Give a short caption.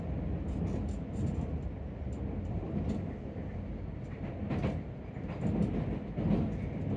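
Keisei Skyliner electric train running at speed, a steady rumble of wheels on the rails with a few sharp clicks scattered through it, heard from inside the carriage.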